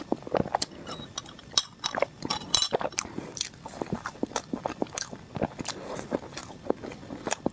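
Close-miked eating sounds: a person biting and chewing dessert, with irregular sharp wet mouth clicks and smacks several times a second.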